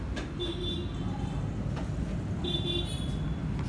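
Steady street traffic rumble with a vehicle horn sounding twice, each a short toot of under a second.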